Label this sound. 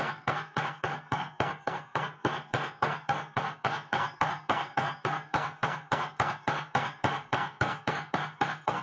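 hammer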